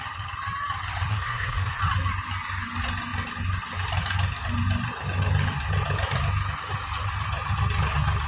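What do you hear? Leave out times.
Diesel tractor engine running as it hauls a loaded trolley, its low steady hum growing louder as the tractor comes closer.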